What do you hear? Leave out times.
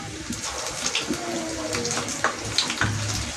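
Gram-flour batter pakoras deep-frying in hot oil: a steady sizzle full of small crackles and pops.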